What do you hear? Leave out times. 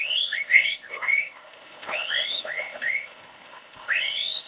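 Short, rising whistled notes, repeated throughout in quick runs of two to four.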